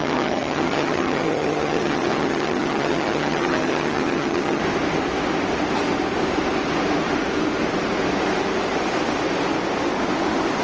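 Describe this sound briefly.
New York City subway shuttle train of R62A cars in a station: a steady rumble and hum.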